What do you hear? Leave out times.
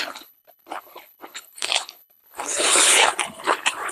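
A person chewing and crunching a mouthful of food close to the microphone, in bunches of crunches with small mouth clicks between them.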